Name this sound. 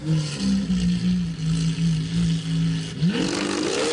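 car engine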